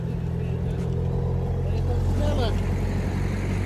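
A car's engine running close by, a steady low hum. A brief voice calls out about two and a half seconds in.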